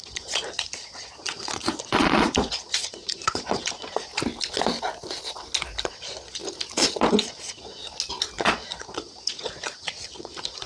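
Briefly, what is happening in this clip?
Close-miked eating: two people chewing smoked pork and rice with wet mouth noises, lip smacks and scattered sharp clicks.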